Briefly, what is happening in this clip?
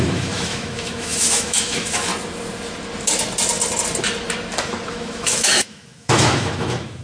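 Scattered knocks, clatter and scrapes of metal parts and tools being handled in a bare steel car body shell, over a steady faint hum.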